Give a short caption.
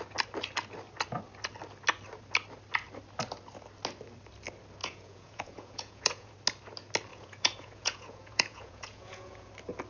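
Close-up eating sounds of two people chewing fried chicken and rice: wet chewing with frequent sharp, irregular mouth clicks and smacks. A steady low hum runs underneath.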